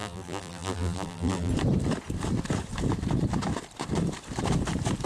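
Draft horse's hooves clip-clopping, a quick, uneven run of sharp hoof strikes, with a low rumble underneath that swells and fades twice.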